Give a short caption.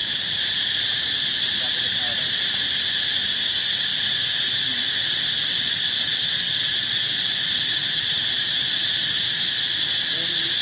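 Insect chorus in forest: a steady, unbroken high buzz.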